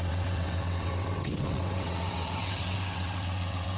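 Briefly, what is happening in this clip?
Peterbilt 337 truck's diesel engine idling steadily.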